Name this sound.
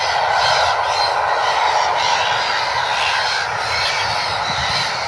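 engine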